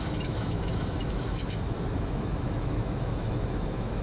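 Steady rushing flight-deck noise of a Boeing 737NG in flight on approach, the airflow around the cockpit. For about the first second and a half a higher hiss sits on top of it, then stops.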